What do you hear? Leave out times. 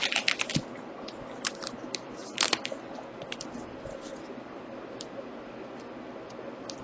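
Sports card packs and cards being handled and opened.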